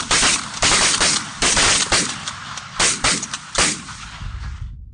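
Shotguns fired by several goose hunters in a rapid, overlapping volley: about ten sharp shots in four seconds. The firing stops near the end, leaving only a low rumble.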